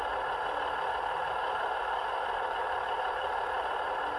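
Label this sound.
sound decoder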